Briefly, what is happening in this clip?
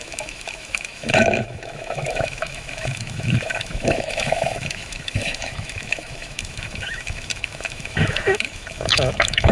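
Underwater sound heard through a camera's waterproof housing: water moving and gurgling.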